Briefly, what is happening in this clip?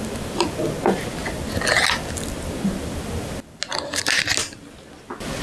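Spoon putting thick whipped egg-yolk cream onto coffee in a glass cup: a few soft sticky clicks and taps of the spoon and cream.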